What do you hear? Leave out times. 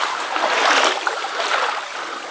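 Water sloshing and swishing in a run of uneven surges, from movement through shallow marsh water.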